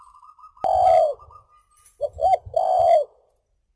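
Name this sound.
dove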